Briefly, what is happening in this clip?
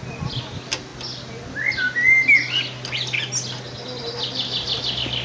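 Songbirds chirping.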